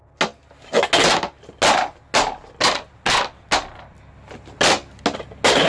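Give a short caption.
Snowboard hopping on a paved driveway: a string of about a dozen sharp slaps and clatters as the board's plastic base and edges hit the concrete and a metal kick scooter.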